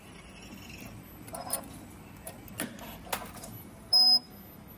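CNC spring-forming machine bending 2.5 mm wire into a clamp: steady mechanical running with sharp clicks of the tooling. Two brief buzzing tones, one under one and a half seconds in and a louder one about three and a half seconds in.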